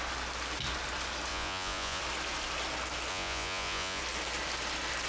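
Steady sizzling hiss of food frying in a hot pan, with one short click about a second in.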